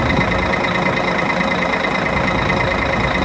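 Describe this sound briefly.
Scania P114's six-cylinder diesel engine idling steadily.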